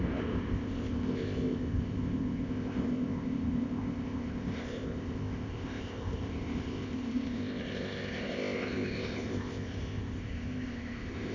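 Daihatsu Terios driving in traffic: a steady low road rumble and engine drone, with an engine note that rises and then falls away about halfway through.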